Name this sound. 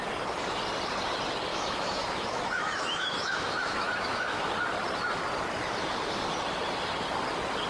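birds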